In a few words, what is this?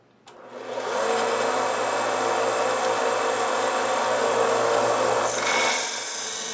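knife sharpener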